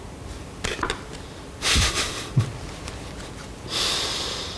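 A woman's breathing as she is overcome with emotion: a sharp breath about two seconds in and a longer breath near the end, with a faint tap about a second in.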